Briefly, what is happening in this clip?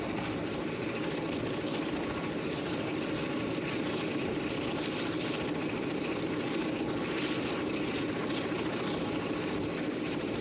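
EMD 567-series two-stroke, Roots-blown locomotive diesel running steadily under way, heard close up from on top of the moving locomotive.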